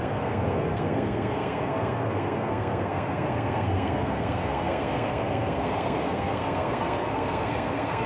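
Inside a moving MTR M-Train carriage on the Tsuen Wan line: the steady rumble and rattle of the train in motion. A faint high steady tone comes in about halfway through.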